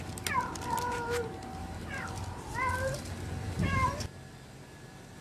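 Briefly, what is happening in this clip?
Cats mewing.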